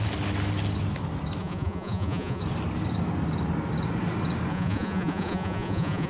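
A cricket chirping steadily at a high pitch, a few chirps a second, over a low steady hum.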